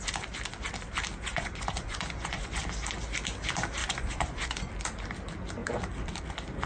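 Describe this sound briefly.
Silicone spatula stirring a soft butter-and-sugar dough in a glass bowl: repeated short scrapes and taps against the glass and wet, sticky mixing.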